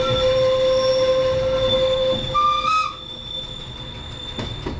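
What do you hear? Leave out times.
Metre-gauge electric train's wheels squealing steadily in a tight curve, heard from the cab over the running noise.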